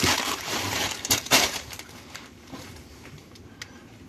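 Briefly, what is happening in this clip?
Plastic courier mailing bag crinkling and rustling in irregular bursts as it is handled and opened, with occasional sharp crackles.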